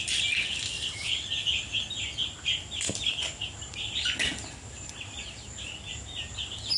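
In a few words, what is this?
birds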